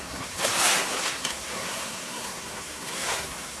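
Choppy river water splashing and rushing along the hull of a traditional Tejo sailing canoe under way, with wind buffeting the microphone. Louder surges of spray come about a second in and again past three seconds.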